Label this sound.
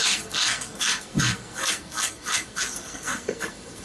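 safety razor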